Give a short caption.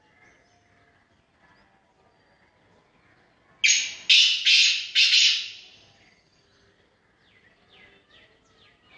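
Caged francolin (teetar) calling.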